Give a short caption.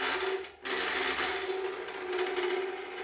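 Wood lathe spinning a blank while a tungsten carbide square cutter on a Robert Sorby Turnmaster shears off shavings, turning the blank down to round.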